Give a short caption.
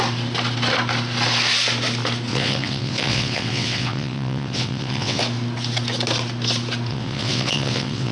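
VHS tapes being handled, one put down and another picked up from the row: scattered sharp clicks, knocks and rustles.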